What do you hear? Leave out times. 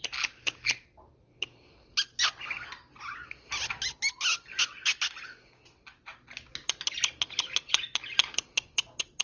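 Pet budgerigars chattering and warbling: bouts of fast clicks and chirps, broken by a few short pauses.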